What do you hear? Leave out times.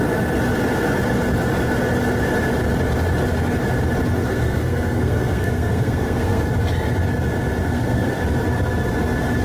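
Jet airliner's engines heard from inside the passenger cabin on the ground ahead of a takeoff.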